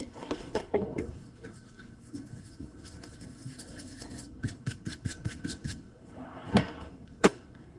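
Light, rapid scratching and clicking of a small tool scrubbing a car heater control circuit board with alcohol to clean it after resoldering. Near the end comes a rustle and then one sharp click.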